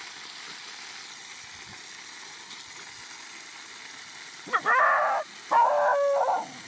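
Puppy barking: two loud, drawn-out barks about four and a half seconds in, followed by two short yips near the end.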